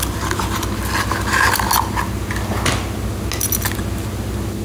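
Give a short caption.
Hands handling a zippered pencil case and small cosmetics.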